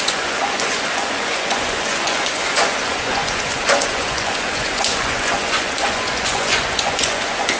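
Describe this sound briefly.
Light drizzling rain falling on an asphalt road: a steady fine hiss with many individual drops ticking sharply.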